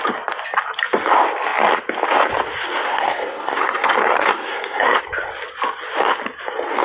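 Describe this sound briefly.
Ice coated in matcha milk powder being bitten and chewed.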